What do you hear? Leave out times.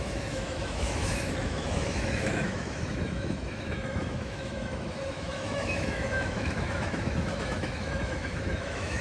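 Double-stack intermodal freight train's well cars rolling past close by: a steady rumble and clatter of steel wheels on rail, with a constant whine and high wheel squeals that slide in pitch.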